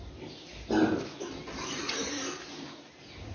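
Young wild boar gilts grunting: a louder grunt about half a second in, then lower grunting for about two seconds.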